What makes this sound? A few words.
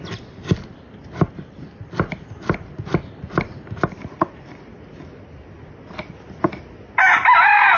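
knife chopping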